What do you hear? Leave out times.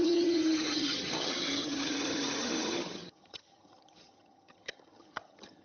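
Rotary hammer drill boring anchor holes into the concrete floor through the lift column's base plate, with a vacuum cleaner sucking dust from a hole.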